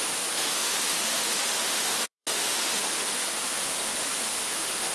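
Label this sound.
waterfall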